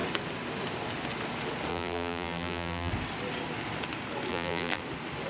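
Meat sizzling on a barbecue grill: a steady hiss with scattered small pops and one sharp click about four and a half seconds in.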